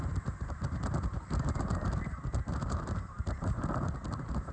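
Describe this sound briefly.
Loud wind buffeting on the microphone of a speedboat running fast over choppy water, with the boat's engine and hull spray mixed in as an uneven low rumble with crackles.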